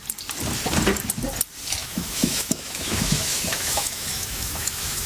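Rustling and small metallic clicks as hands fasten a leash buckle onto a dog's collar, over a steady hiss.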